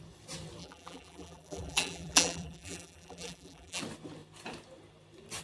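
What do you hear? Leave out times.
Chopsticks tapping and scraping against a small stainless-steel saucepan while stirring chopped mustard greens in hot water.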